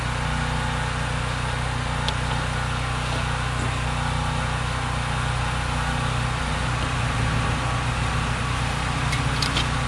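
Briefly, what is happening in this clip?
A steady low hum of a running machine.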